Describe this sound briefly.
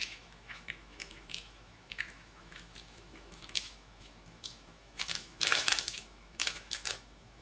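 Clear plastic piping bag and the metallic foil flakes inside it crinkling and rustling as they are squeezed and worked out of the bag into a glass dish, in short, irregular crackles.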